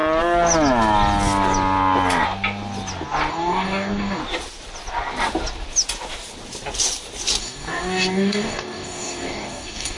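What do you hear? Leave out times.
Young heifers mooing.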